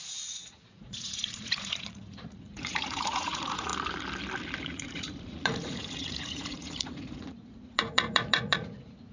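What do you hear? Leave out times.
Cooking in a steel pot.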